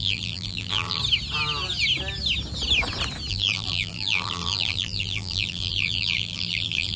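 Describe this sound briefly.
A flock of young village chickens peeping constantly in fast, high, falling chirps.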